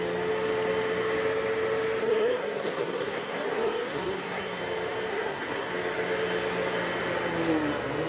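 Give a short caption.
Hoover Total Home Pet upright vacuum switched on and running with a steady whine while vacuuming cat litter from carpet.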